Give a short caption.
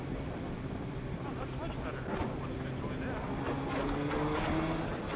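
A 2005 Suzuki GSX-R1000's inline-four with a full Yoshimura exhaust system, running under way on the road. Its pitch climbs and drops back several times as the throttle is worked.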